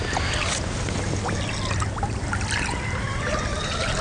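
Steady low hum and faint water noise of a jon boat on the water, with a few light ticks from the baitcasting reel being worked and a faint whine slowly rising in pitch over the second half.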